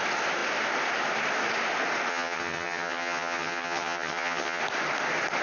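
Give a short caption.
Audience applauding.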